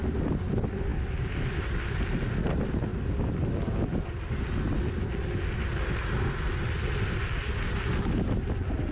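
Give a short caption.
Steady wind rush on the microphone with tyre and road noise from a Dualtron electric scooter being ridden.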